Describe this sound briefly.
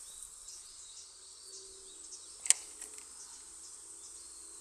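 Steady chorus of autumn insects chirping in the background.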